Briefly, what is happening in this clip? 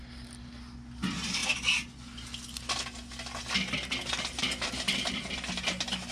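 Charcoal being raked and spread out in a grill: a run of irregular scraping, clinking and rattling, with a couple of brief pauses.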